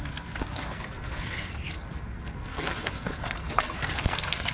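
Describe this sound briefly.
Water lapping and trickling at the shoreline over a steady low rumble, with scattered light clicks and rustles throughout.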